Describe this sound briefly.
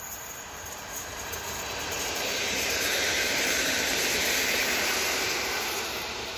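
Regional electric multiple unit passing close on the track.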